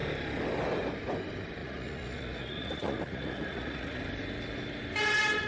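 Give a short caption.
A TVS Apache RR 310's single-cylinder engine runs steadily under road and wind noise while riding through town traffic. Vehicle horns honk over it.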